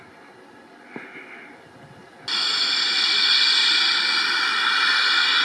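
After a quiet opening, a loud, steady hiss of steam starts suddenly about two seconds in: GWR 2-6-2T prairie tank locomotive 4555 standing and letting off steam.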